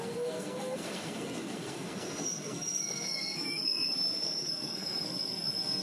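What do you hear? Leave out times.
Subway train in an underground station, running over a steady rumble.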